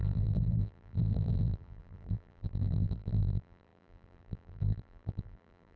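Low rumbling bursts with a few small clicks: handling noise on the microphone as the kaleidoscope is turned against the camera.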